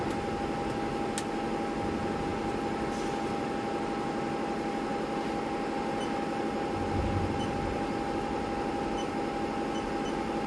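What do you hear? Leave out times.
Haas TL-15 CNC lathe running as its sub-spindle travels along the bed: a steady machine hum with a constant high whine over lower droning tones.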